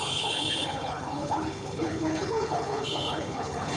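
Street traffic with voices, and a high-pitched vehicle horn sounding in the first second and again briefly about three seconds in.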